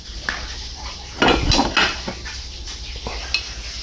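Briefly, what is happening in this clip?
Short lengths of ribbed steel rebar clanking against each other and against metal tools as they are picked up.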